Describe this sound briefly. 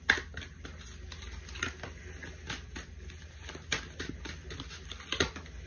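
Oracle cards being handled and laid down on a cloth: irregular light taps and flicks, a few sharper than the rest.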